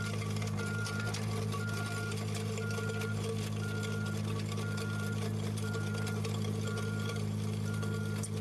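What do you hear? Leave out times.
Mini skid steer's engine running steadily while its hydraulic power rake attachment tills soil.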